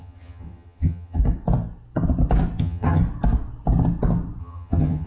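Typing on a computer keyboard: about a dozen separate keystroke clicks at an uneven pace, starting about a second in, as a password is keyed in.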